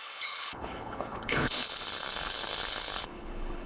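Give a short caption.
A run of short workshop tool sounds cut one after another, with sudden changes between them: power tools cutting and working steel, among them a jigsaw sawing through a steel bracket.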